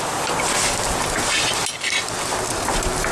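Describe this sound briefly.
Skewered meat sizzling and crackling over hot charcoal, a steady hiss with scattered pops and clicks.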